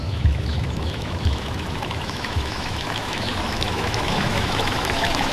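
Small stream running and splashing over rocks, a steady rush of water.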